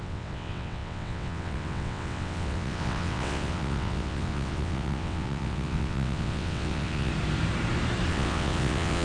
Av. El Poblado, Medellín, El Poblado, Medellín, Antioquia, Colombia - Frente a la bomba de gasolina
En este paisaje se escucha el tráfico denso de la avenida el Poblado
Valle de Aburrá, Antioquia, Colombia, September 2022